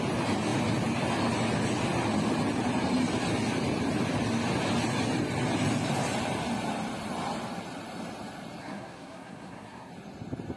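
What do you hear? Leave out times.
Express train's passenger coaches rushing through a station at high speed.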